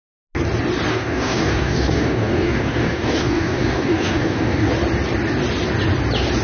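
Riverside ambience after a brief moment of silence: a steady high insect whine over a soft background rush, and near the end a bird calling in a quick series of short falling notes.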